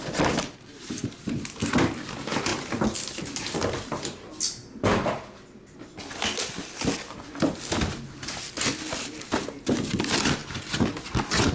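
Plastic bubble wrap crinkling and rustling as it is pulled out of a cardboard box and piled up, with irregular crackles and knocks and a brief high hiss about five seconds in.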